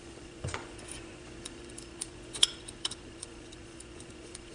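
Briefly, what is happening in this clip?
Metal turntable chassis and motor parts being handled and fitted together: scattered knocks, clicks and clinks.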